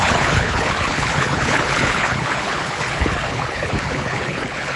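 Bow wave rushing and splashing along the lapstrake clinker hull of a small catboat sailing fast downwind, with wind buffeting the microphone. The rush eases a little toward the end.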